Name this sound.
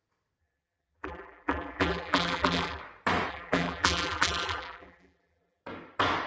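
hammer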